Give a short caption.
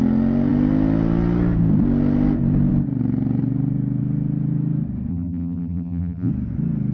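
Honda CRF1000L Africa Twin's parallel-twin engine running under way at road speed, heard from on the bike. Its pitch steps a few times early on.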